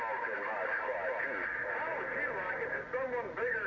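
Distant voices coming in over a President HR2510 radio's speaker, thin-sounding and mixed with steady static, too garbled to make out.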